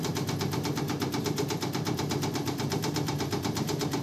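Automatic leaf-chopping (rajang) machine running on its own: its motor hums steadily under a fast, even chopping clatter of about ten blade strokes a second as it shreds leaves.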